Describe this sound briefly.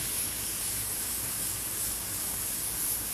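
Double-action suction-feed airbrush hissing as it sprays paint.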